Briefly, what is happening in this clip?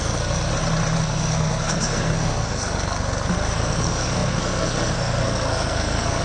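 Deutz-Fahr Agromaxx 4050E tractor's diesel engine running steadily as it drives a round straw baler through the field.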